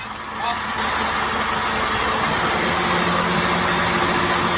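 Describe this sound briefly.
Garbage truck's diesel engine running at low idle.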